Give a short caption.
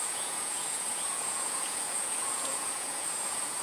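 Steady, shrill chorus of insects in a swamp, one high constant drone with faint repeated chirps beneath it.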